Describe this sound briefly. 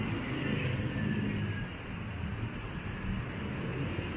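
Road traffic running alongside: a steady hum of car engines and tyres that swells as vehicles pass, loudest about a third and half way through.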